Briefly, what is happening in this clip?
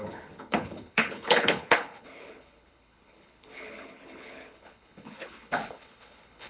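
Clattering metallic clicks and knocks from a small 9-inch Task Force bandsaw being handled, its upper wheel turned by hand to check the blade's tracking on new tires.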